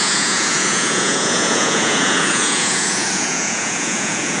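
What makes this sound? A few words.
model jet engine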